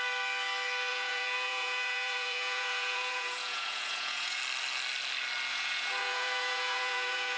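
Antique tractor engine running steadily at a held throttle, a constant droning tone, with a louder rushing noise swelling over it for a couple of seconds in the middle.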